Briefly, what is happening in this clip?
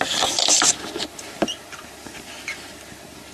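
Pattering and scuffling of a cat's paws as she plays with a caught mouse.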